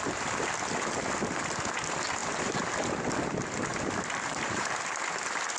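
Large crowd applauding: steady, dense clapping of many hands.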